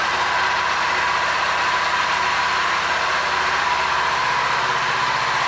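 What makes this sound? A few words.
motorcycle engine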